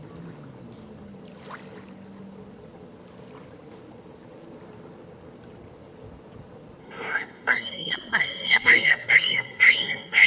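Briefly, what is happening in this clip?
Great blue heron sneezing.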